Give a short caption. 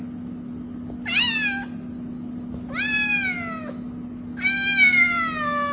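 Young grey cat meowing repeatedly.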